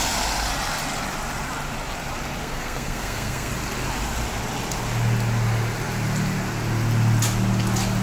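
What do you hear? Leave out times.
Rainy street ambience: a steady hiss of rain and wet road.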